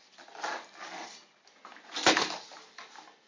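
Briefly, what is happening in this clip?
A litter of Texas Heeler puppies scuffling and wrestling on a concrete floor: an irregular clatter of claws scrabbling, scraping and knocking, with a few brief lulls.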